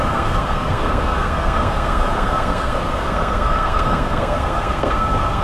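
Steady background hiss with a thin high whine running under it. A few faint light clicks come about three and a half and four and a half seconds in, as hand tools work the small metal C-clips on the wiper linkage.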